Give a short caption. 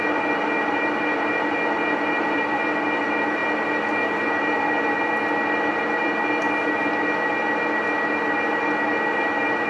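Manual metal lathe running under power, its gears whining steadily.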